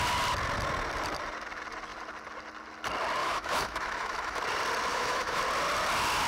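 1/10-scale electric RC truggy's high-KV brushless motor and drivetrain whining under throttle, with rolling and chassis noise, heard up close from a camera on the rear shock tower. The whine drops away while it coasts for a couple of seconds, sharp jolts come about three and a half seconds in as power comes back, and the pitch climbs near the end as it speeds up.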